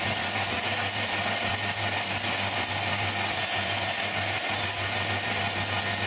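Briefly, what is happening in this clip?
Wood lathe running steadily with a low, even hum as the spindle turns.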